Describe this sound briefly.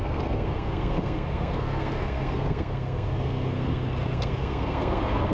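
Motorbike riding along.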